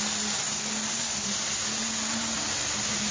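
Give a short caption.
Modified farm pulling tractor running flat out under load as it drags a weight-transfer sled, a loud steady engine note with a high steady whistle over it.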